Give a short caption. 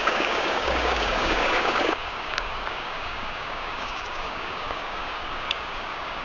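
Small mountain creek running over rocks, a steady rush of water.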